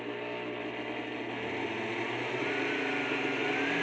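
Vintage Oster Kitchen Center blender motor base running with no jar fitted, a steady motor whine that slowly rises in pitch and grows louder as the speed dial is turned up.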